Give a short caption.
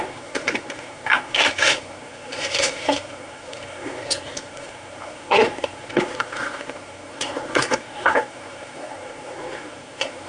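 Scattered clicks and light knocks from handling things on a kitchen counter.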